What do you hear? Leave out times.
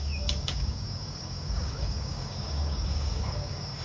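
Steady high-pitched drone of insects in the forest, over a low uneven rumble.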